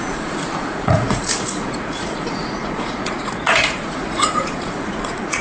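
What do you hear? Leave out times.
A plastic jar and a spoon being handled.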